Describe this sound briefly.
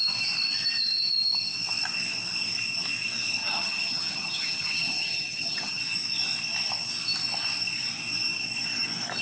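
Steady high-pitched drone of insects in the trees.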